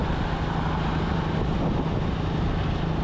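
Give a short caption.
Motor vehicle running at a steady speed.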